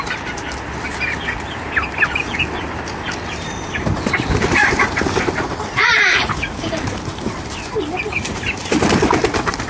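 Chickens clucking in short scattered calls, with bursts of wing-flapping and one loud squawk about five and a half seconds in.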